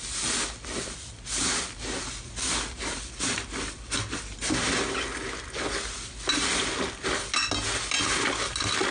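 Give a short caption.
Fluffy slime being kneaded, squeezed and pulled apart by hand, making dense crackling and sticky popping.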